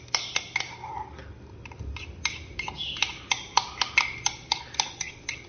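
Spoon clicking and scraping against a container while stirring a thick bird hand-feeding mash mixed with water; irregular sharp clicks, scattered at first and coming quickly from about halfway in.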